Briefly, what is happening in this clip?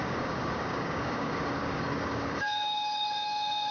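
JNR DD51 diesel-hydraulic locomotive, with twin V12 diesel engines, running steadily as it stands.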